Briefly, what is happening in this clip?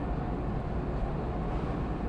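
Ogasawara Maru ferry's machinery running as it comes in to the pier.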